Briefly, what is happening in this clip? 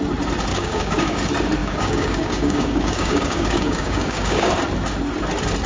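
A tube ice machine running, with a steady hum, while freshly cut ice tubes clatter down its stainless steel discharge chute into a plastic basin in a dense run of small clicks.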